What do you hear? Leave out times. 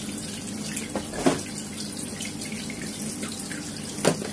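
Reef aquarium water circulating: a faint steady trickle over a low hum, with scattered drip-like plinks, a few of them sharper.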